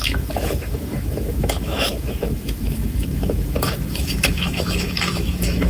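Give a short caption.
Close-up eating sounds: wet chewing and smacking of soft liver curry and rice eaten by hand, with crunchy bites of raw cucumber, many small clicks over a low steady hum.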